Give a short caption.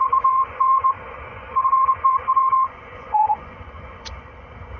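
Repeater transmission heard through a mobile two-way radio's speaker: a hissy open carrier, over which a string of short and long beeps at one steady pitch sends the repeater's Morse code identification.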